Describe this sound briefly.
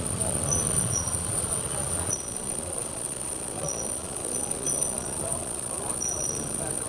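Street ambience.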